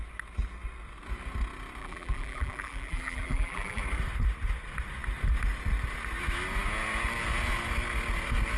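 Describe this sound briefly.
Dirt bike engine revving up and down over and over as the bike rides around a motocross track, its pitch climbing and dropping through the corners. Heavy wind rumble buffets the helmet-camera microphone.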